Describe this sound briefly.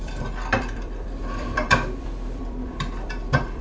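Irregular clinks and light knocks of kitchen utensils against a dish, about eight in all, as a frozen pork cutlet is coated in oil.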